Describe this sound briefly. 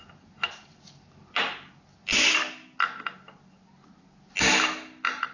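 Hammer blows on a steel punch, driving the timing-case dowel pin of a 12-valve Cummins back into the block after it had worked out about an eighth of an inch. Sharp metallic strikes that ring briefly.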